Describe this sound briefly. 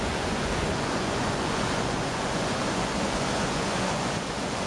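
Waterfall's white water rushing loudly and steadily over rocks.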